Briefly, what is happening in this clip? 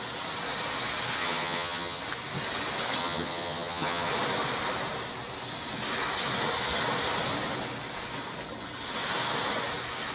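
Waves washing onto a shore.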